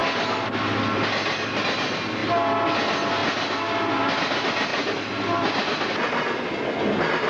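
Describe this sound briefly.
Freight train passing a grade crossing.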